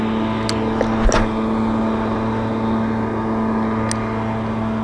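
A steady low mechanical hum, like a motor running, with a few sharp clicks from handling a spinning fishing reel; the loudest click comes just over a second in and another about four seconds in.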